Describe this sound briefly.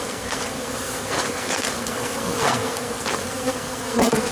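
A large swarm of Africanized honey bees (killer bees) buzzing around their nest, a steady low hum that holds the whole time. Many short clicks and knocks are scattered through it.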